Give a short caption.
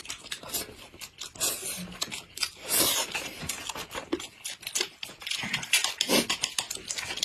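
Close-miked eating sounds: chewing and mouth smacks over rice, with chopsticks clicking and scraping on the plates, an irregular stream of small clicks.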